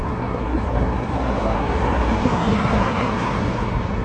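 Jet engines of a Southwest Airlines Boeing 737 on final approach, a steady rushing whine that swells as the airliner draws nearer, loudest about three seconds in.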